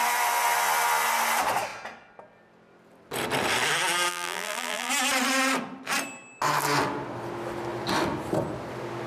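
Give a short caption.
Cordless power saws cutting through wooden wall studs.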